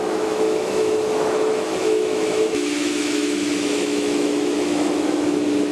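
Wooden kinetic machine running, its wheels, shafts and cords turning: a steady whirring hiss with a few held humming tones, whose pitch drops a little about two and a half seconds in.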